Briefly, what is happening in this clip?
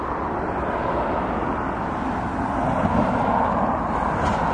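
Jet airliner engines at taxi power, a steady broad rumble that swells and eases several times.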